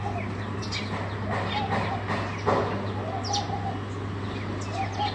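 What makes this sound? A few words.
sparrow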